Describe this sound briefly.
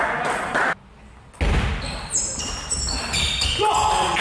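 Table tennis rally.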